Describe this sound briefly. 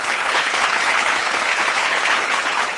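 Fireworks.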